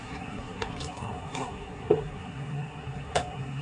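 A person drinking milk from a glass: quiet gulps and swallows with a few soft mouth clicks.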